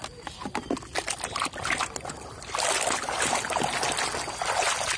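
Plastic toys clicking and clattering against each other as a hand rummages through a basket of muddy toys, then, from about three seconds in, a continuous sloshing and splashing of water as a toy is scrubbed in a bucket of foamy water.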